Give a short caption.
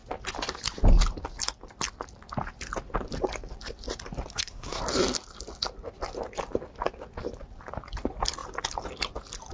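Close-miked eating of a flaky, crisp pastry crust filled with black sticky rice. The crust crackles as it is torn and bitten, with steady crunching and wet chewing, and several louder crunches spaced through.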